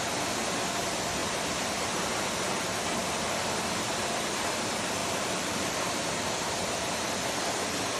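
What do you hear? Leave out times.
Steady loud rushing hiss from a running CNC milling machine.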